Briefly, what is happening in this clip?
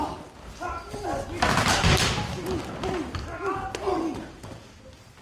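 Men's voices during a staged fistfight, with several thuds and blows.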